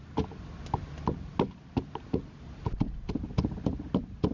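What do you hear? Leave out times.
Wooden pestle pounding red chillies in a wooden mortar.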